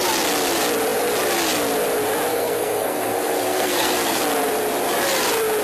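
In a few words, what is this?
race car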